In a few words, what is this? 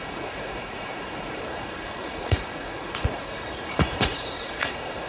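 handling noise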